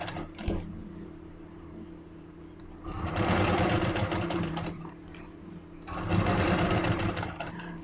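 Electric-motor Kailash Sharp sewing machine stitching a gold border onto blouse fabric in two runs of about two seconds each. The motor hums steadily between the runs.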